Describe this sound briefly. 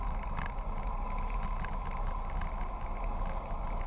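Steady rushing wind on the microphone of a bicycle-mounted camera during a fast downhill ride, mixed with tyre noise on tarmac. A few sharp clicks or rattles from bumps cut through now and then.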